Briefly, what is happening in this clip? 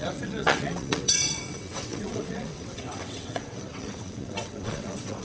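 Steel tyre levers clinking and ringing against the metal rim of a spoked motorcycle wheel as a knobby tyre is levered off.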